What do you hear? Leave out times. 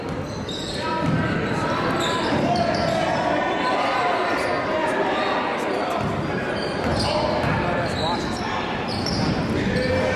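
Basketball game sound in a large gym: a basketball bouncing on the hardwood court amid echoing voices of players and crowd.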